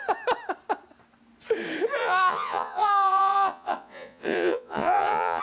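A man laughing in exasperation at his own mistake: a quick run of laughs, then a long drawn-out groan about halfway through, then more laughter near the end.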